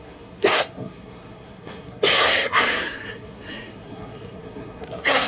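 A woman crying between sentences: a sharp gasping breath about half a second in, a sobbing breath with a short whimper around the middle, and another gasp near the end.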